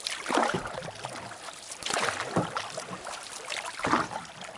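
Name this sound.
canoe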